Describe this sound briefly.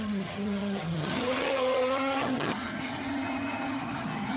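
Super 2000 rally cars' high-revving four-cylinder engines driven hard through corners, the pitch climbing and dropping with gear changes and lifts off the throttle.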